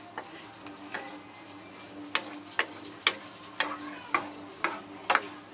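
Wooden spatula stirring thick tomato sauce in a frying pan, knocking against the pan about twice a second.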